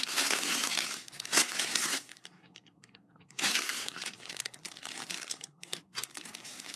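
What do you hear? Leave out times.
Black plastic poly mailer bag crinkling and rustling as it is handled and cut open with scissors.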